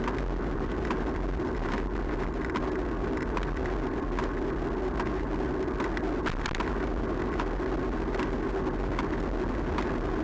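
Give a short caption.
Steady wind rush and road rumble on the microphone of a camera riding on a moving bicycle.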